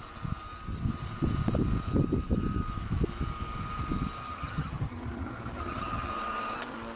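Electric motor of a Tornado 16-inch 9.6-volt RC boat whining steadily as the boat runs at speed past the microphone, with wind buffeting the microphone in the first half. The whine grows louder near the end, then cuts off suddenly.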